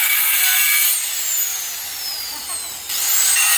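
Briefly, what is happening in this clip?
Handheld angle grinder with a diamond blade cutting a red floor tile, its high motor whine wavering in pitch as the blade bites into the tile.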